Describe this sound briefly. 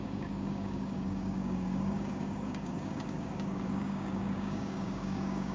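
JCB backhoe loader's diesel engine running steadily under digging load, with a steady drone, as the backhoe scoops earth and dumps it into a pickup bed; occasional short knocks of soil and stones falling.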